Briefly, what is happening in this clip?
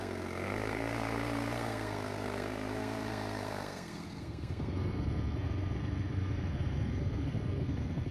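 Quad bike and dirt-bike engines revving hard in sand, the pitch rising and falling with the throttle.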